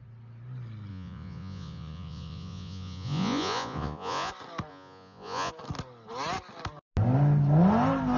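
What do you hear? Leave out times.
Lamborghini engines revving during donuts, in three clips split by hard cuts. First a steady low engine note.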